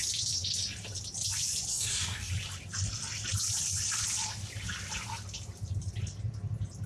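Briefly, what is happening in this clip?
Handheld shower head spraying water in uneven bursts onto a dog's coat, wetting it down for a bath.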